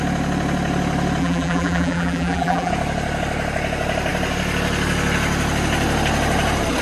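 Compact tractor's diesel engine idling steadily, then shut off near the end.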